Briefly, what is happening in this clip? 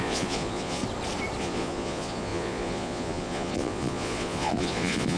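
Shire horse hooves thudding and knocking on the ground in a few scattered, uneven strikes.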